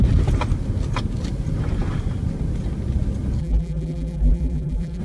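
Vehicle engine and drivetrain rumbling low and steady, heard from inside the cab while driving slowly over a rough dirt trail, with a knock about a third of half a second in and a few light rattles soon after.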